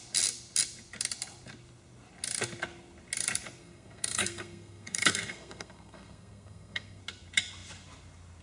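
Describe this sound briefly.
A socket wrench ratcheting in several quick runs of sharp clicks with pauses between them, as the case nuts of an Aerovee engine's case halves are run down and torqued.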